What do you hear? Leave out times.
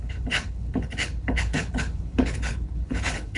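A soft pastel stick dragged on its side across paper in short, irregular strokes, a dry scratchy rubbing.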